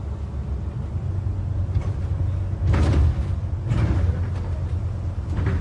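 Double-decker bus heard from inside on the upper deck: a steady low engine and road rumble while it drives. Two short knocks of the bodywork come about two and a half and three and a half seconds in, the first one the loudest.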